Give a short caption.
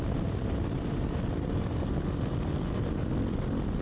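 Dirt bike engine running steadily at cruising speed, heard from on board, mixed with a steady rush of wind and road noise.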